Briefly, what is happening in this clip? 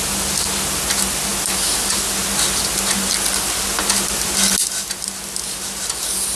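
Light scattered clicks and taps of fingers handling a Samsung Galaxy A11 replacement display assembly in its aluminium frame.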